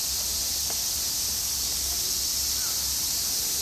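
A steady high hiss over a low rumble, with a faint tick about a second in.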